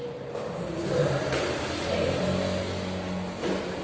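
A motor vehicle's engine going by, a steady low hum that swells about a second in and fades near the end.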